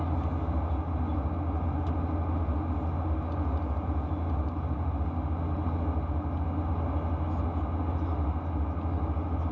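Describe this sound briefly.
Steady in-flight cabin noise of a Boeing 737-800 heard from a window seat beside the wing: its CFM56-7B engines and the rushing air make an even, deep hum that does not change.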